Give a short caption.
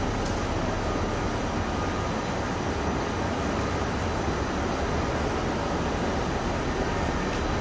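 Steady noise of a Railjet passenger train standing at a station platform, an even rush with a low hum beneath it and no sudden sounds.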